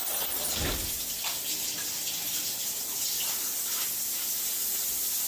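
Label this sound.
water tap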